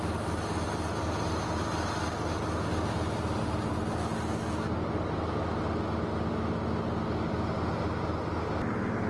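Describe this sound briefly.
Treadmill drive motor running a sanding belt over the treadmill's rollers: a steady hum with a fast, even pulse.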